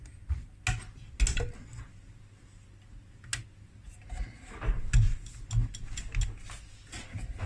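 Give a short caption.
Hands working wires and connectors inside an open metal instrument chassis: irregular clicks, taps and rustling.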